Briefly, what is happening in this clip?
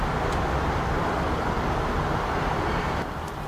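Steady night street ambience with a low traffic hum.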